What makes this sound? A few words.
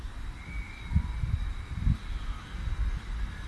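bird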